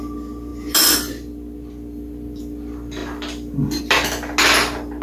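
Stainless steel bowls and a metal ladle clinking at a dinner table: one sharp clink about a second in, then a few short scraping sounds near the end as soup is ladled into a metal bowl.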